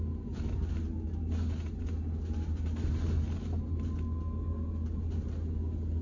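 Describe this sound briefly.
Cabin noise inside a BYD ADL Enviro200 electric single-decker bus on the move: a steady, loud low rumble of road and running noise, with a faint whine that rises and falls now and then.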